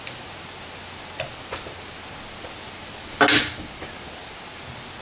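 Small fly-tying scissors snipping hackle fibres on a dry fly: a few faint clicks, then one much louder sharp click with a brief ring about three and a half seconds in.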